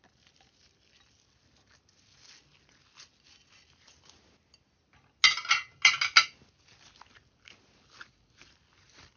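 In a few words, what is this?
slime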